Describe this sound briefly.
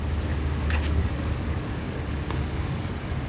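A spatula stirring fried rice in a nonstick frying pan, with three sharp clicks where it knocks against the pan, over a steady low hum.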